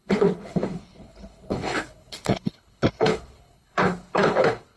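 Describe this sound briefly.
Things being put into a wooden drawer: a flat cardboard package and a metal fence rail knock, slide and scrape against the drawer's MDF bottom and sides in irregular bumps.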